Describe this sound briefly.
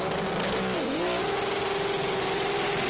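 Front-wheel-drive drag car's engine revving up and holding high revs on the line.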